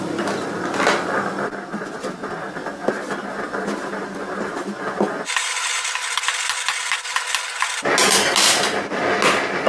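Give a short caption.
Kitchen handling sounds: a knife cutting into and tapping a plastic tofu tub on a plastic cutting board, with scattered sharp clicks and knocks, over a steady low hum.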